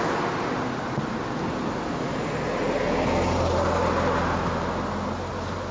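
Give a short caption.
Road traffic.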